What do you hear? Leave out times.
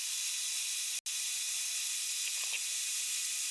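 Mist coolant hissing steadily from the flexible nozzle at the milling machine.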